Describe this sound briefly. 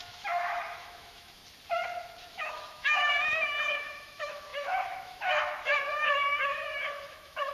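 A pack of beagles baying while running a rabbit, several hounds giving voice over one another in repeated calls.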